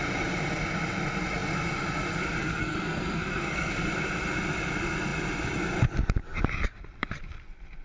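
Hot air balloon propane burner firing, a loud, steady blast that is shut off suddenly about five and a half seconds in, followed by a few sharp knocks.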